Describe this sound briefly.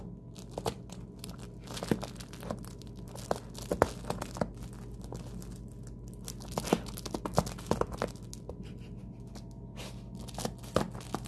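Crinkling and rustling of a fabric nose-work toy and cloth as a Maltese dog noses and paws at it to dig out a treat.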